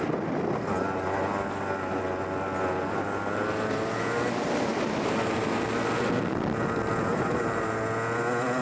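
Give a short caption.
DMAX racing kart's engine heard on board while lapping.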